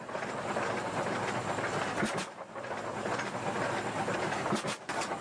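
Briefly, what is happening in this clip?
Vintage Hart-Parr tractor engine running under load, driving a threshing machine by a flat belt, with the thresher's steady rattle and hum.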